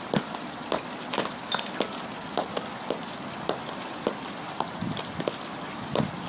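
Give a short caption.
High-heeled lug-soled boots on concrete.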